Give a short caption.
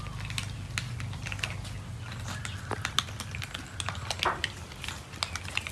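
Several cats crunching dry kibble: a rapid, irregular clicking, over a steady low hum.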